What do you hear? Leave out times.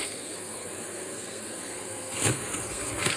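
Shark vacuum cleaner running steadily with a faint whine, its crevice nozzle held at the opening of a vacuum bag. Repeated irregular rattles and scrapes as debris is sucked out through the nozzle and the nozzle knocks on the bag's plastic collar.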